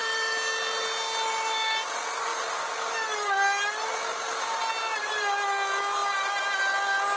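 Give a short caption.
Electric woodworking power tool running with a loud, steady high whine while cutting wood, its pitch dipping slightly under load.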